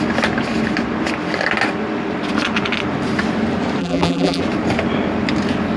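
Scattered small clicks and knocks as a plastic motor-oil jug is handled with gloved hands, over a steady low background hum.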